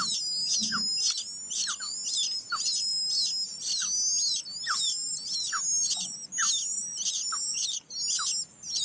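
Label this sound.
nestling birds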